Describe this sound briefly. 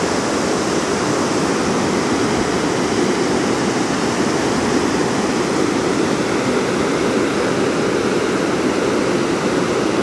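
Spring meltwater rushing through six open dam gates and spilling over the dam as whitewater, a steady, loud rush.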